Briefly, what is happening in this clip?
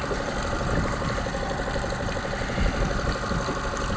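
A motorboat engine idling steadily with a low, even hum.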